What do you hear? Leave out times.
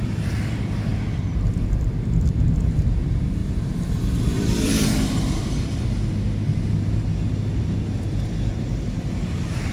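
A car's engine and tyre noise heard from inside the cabin while driving along a city street.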